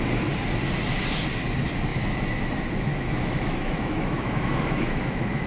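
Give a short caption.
N700S Shinkansen train pulling out of the station past the platform.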